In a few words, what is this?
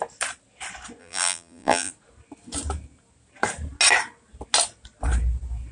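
spoon and bowl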